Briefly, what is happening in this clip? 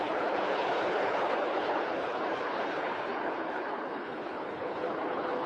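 Jet engine noise of a Boeing 787-10 airliner on landing.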